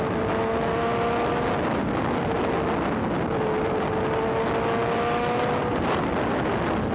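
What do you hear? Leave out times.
Honda CBR1000RR's inline-four engine pulling under way. Its note climbs slowly through each gear and drops at each upshift, several times over.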